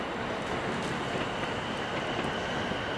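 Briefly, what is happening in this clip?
Electric trains running through the station tracks.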